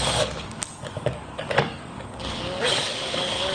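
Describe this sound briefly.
Cordless drill running in bursts as it drives a bolt to fasten a climbing hold to the wall.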